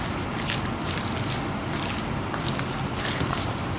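A spatula folding chicken salad in a stainless steel mixing bowl: faint wet squishing with a few light clicks of the spatula against the metal.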